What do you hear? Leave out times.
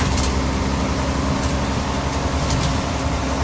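Steady low rumble of a city bus running, heard from inside the passenger cabin.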